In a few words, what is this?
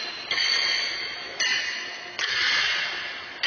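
horseshoes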